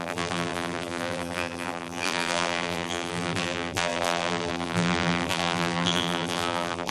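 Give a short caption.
Table tennis balls clicking off tables and bats, many scattered hits from rallies at several tables, over a steady background of voices.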